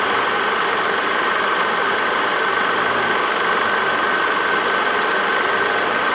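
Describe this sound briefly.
Steady whirring clatter of a running 8mm film projector, with a constant thin whine above it.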